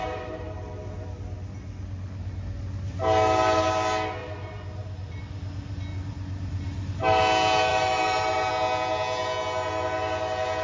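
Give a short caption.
Diesel locomotive's multi-chime air horn.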